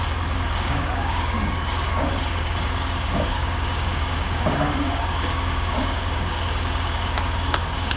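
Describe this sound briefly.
An engine idling steadily, with cattle mooing several times over it, each call rising and falling in pitch.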